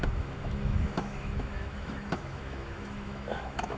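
Sharp clicks and knocks from hands and tools working a stubborn part loose in a car's engine bay, about four in the space of a few seconds, over a steady low hum.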